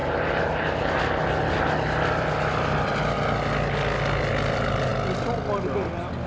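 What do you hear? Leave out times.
Spitfire and Hurricane fighters flying past together overhead: the steady drone of their Rolls-Royce Merlin V12 engines, the pitch sliding slowly as they pass.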